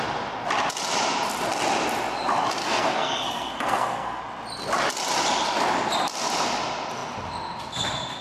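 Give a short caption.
Racquetball rally: the ball cracks off racquets and smacks the walls and floor again and again, echoing in the enclosed court, with short high squeaks of sneakers on the hardwood floor.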